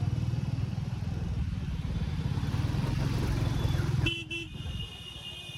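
Motorcycle engine running with a heavy low rumble that drops away about four seconds in, as a vehicle horn sounds in a steady high tone for about two seconds.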